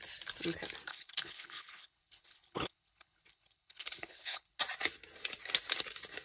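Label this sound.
paper money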